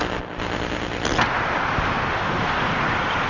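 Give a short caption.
Steady street noise through a camcorder microphone.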